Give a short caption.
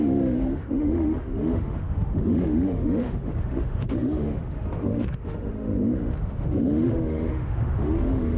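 Enduro dirt bike engine being ridden hard on a trail, revving up and dropping back again and again as the throttle is worked through the turns, with a few sharp clicks along the way.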